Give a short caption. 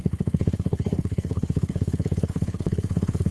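Nexus 125 scooter's single-cylinder engine heard through aftermarket exhaust silencers. The tail of a rev dies away.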